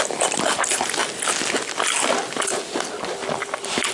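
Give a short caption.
Close-miked eating: bites into crisp deep-fried chops and battered fritters.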